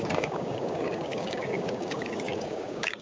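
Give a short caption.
Shallow running water sloshing and splashing as a hand scoops plastic toy vehicles out of it, with a few sharp clicks of the plastic toys being handled.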